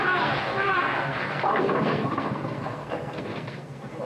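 Tenpin bowling ball hitting the pins about one and a half seconds in: a short clatter of falling pins that fades away, leaving the 2 pin standing.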